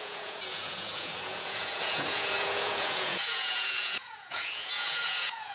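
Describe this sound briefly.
Electric power saws cutting wood: a table-mounted circular saw runs steadily with a high whine.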